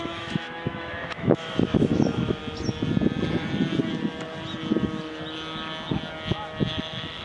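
ASP .25 two-stroke nitro glow engine of a coroplast RC plane flying overhead, a steady distant buzz. Irregular low thumps come over it, most strongly between about 1.3 and 4 seconds in.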